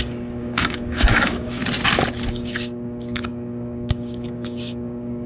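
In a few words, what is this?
handbag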